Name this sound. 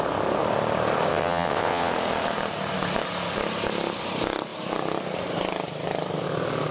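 go-kart engine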